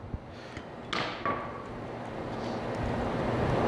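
Burger press being worked while pressing sausage patties by hand: a couple of faint clicks, then one sharp clack about a second in, followed by quiet handling noise.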